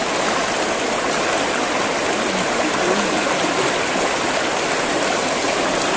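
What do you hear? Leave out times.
A river flowing.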